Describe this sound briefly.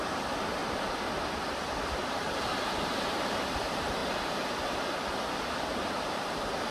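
Sea surf on the shore, a steady even rush of waves with slight slow swells in loudness.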